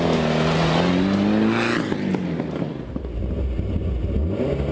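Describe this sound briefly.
Mitsubishi Lancer Evolution IX rally car's turbocharged four-cylinder engine: its pitch dips and climbs briefly.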